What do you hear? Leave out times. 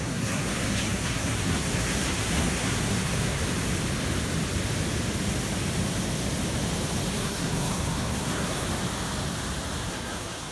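Heavy ocean surf.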